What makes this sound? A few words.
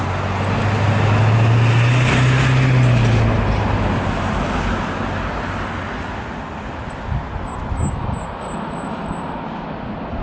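car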